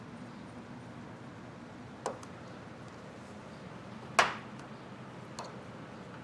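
Metal hand tools knocking and clanking as they are handled and set down while a puller is fitted to a motorcycle magneto rotor: a light knock about two seconds in, a sharper, louder clank near the middle, and a smaller one about five and a half seconds in, over a low steady hum.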